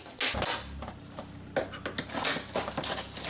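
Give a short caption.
Irregular clicks, knocks and rattles of a thin aluminium TV bezel frame being worked loose and lifted off an LCD panel assembly by hand.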